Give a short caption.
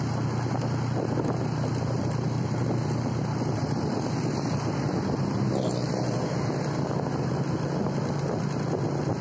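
Steady engine drone and road noise of a moving vehicle, with wind rushing over the microphone.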